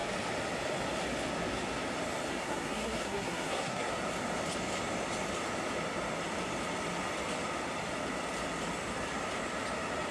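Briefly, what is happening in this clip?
Freight train of tank wagons hauled by a T448p diesel locomotive approaching and passing.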